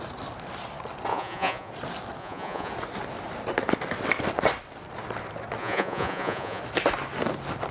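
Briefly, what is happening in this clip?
Corrugated cardboard box being cut and folded by hand into flat sheets: irregular scraping, crackling and sharp taps throughout.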